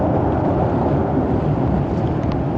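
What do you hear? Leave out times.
Jet engines of an Airbus A340-300, four CFM56 turbofans, giving a steady distant rumble as the airliner rolls out after landing.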